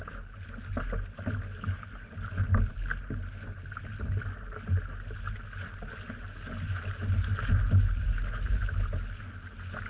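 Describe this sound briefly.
Wind gusting over the microphone in an uneven low rumble, over steady water noise from a small boat on the water.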